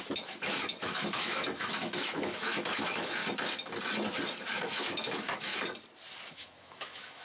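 Hand plane taking shavings off a wooden board in quick repeated strokes, the blade scraping and hissing across the grain. The strokes stop about five and a half seconds in, with a few fainter ones after.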